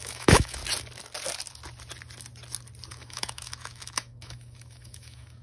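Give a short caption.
Clear plastic cello sleeve crinkling and rustling as a pad of patterned paper is handled and pulled out of it. Irregular crackles run throughout.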